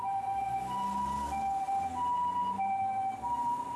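Japanese ambulance two-tone siren alternating steadily between a high and a low tone (hi-lo, "pii-poo"), each tone held a little over half a second. The vehicle's engine rumbles underneath, loudest in the middle as the ambulance passes.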